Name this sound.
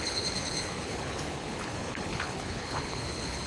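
cicada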